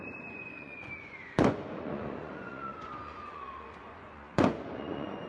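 Aerial fireworks bursting: two sharp loud bangs about three seconds apart, each preceded by a high whistle falling in pitch.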